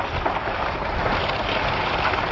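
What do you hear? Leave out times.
Wind buffeting a camcorder microphone: a steady rushing noise with small crackles throughout.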